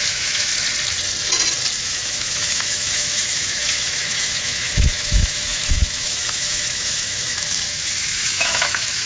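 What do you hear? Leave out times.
Fat cap of New York strip steaks sizzling and crackling in hot fat in a stainless steel pan, the steaks stood on their fat side so it renders and crisps.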